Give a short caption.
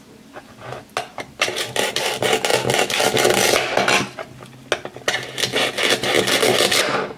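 Velcro tearing apart as a plastic toy knife cuts through a toy bread loaf, about four long rips in the first two-thirds.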